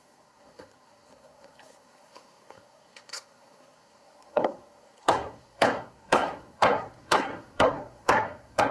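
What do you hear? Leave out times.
Hammer striking a wooden block to knock it loose from the barn framing: a few light taps.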